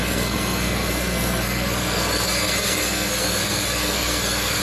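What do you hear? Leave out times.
Massey Ferguson 165 tractor running steadily under load while mowing hay, the engine holding an even speed.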